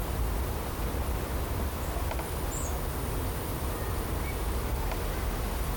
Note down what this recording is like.
Best listening on headphones on low volume. A relaxed atmosphere with soft breezes, birds, soft bicycle tour, wasp, voice and distant traffic drones. A soothing listening experience. This location is beneath a tourist attraction in Bad Berka "Paulinenturm".The Paulinenturm is an observation tower of the city of Bad Berka. It is located on the 416 metre high Adelsberg on the eastern edge of the city, about 150 metres above the valley bottom of the Ilm. Recording gear: Zoom F4 Field Recorder, LOM MikroUsi Pro.